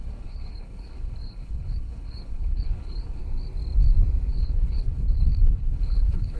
The Pass
A popular hang out spot for locals within the area.
Santa Barbara County, California, United States, 28 October 2019, 05:57